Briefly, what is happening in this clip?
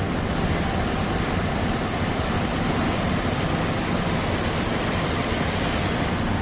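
John Deere S780 combine running steadily, a constant heavy machine drone with a low hum.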